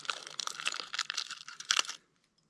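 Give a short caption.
Plastic food packaging crinkling and tearing in two stretches.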